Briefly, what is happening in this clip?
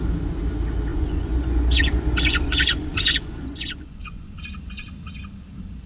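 Peregrine falcon chicks begging for food: many short, high-pitched calls in quick irregular runs over a steady low hum.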